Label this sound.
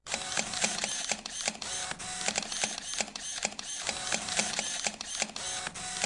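camera shutter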